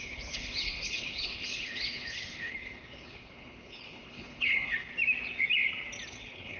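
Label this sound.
bird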